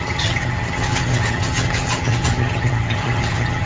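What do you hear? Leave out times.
Several cats eating off the floor: faint, irregular wet clicks and smacks of chewing and licking, over a steady low hum.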